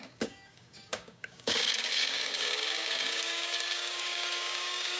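Magic Bullet personal blender: a few clicks as the cup is pressed onto the base, then about two seconds in the motor starts and runs steadily with a slowly rising whine, blending lemon rind, lemon juice and coriander leaves into a paste.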